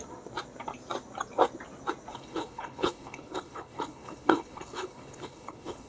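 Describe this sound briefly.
Close-miked chewing of spicy balado squid and rice eaten by hand: a steady run of small wet clicks and lip smacks.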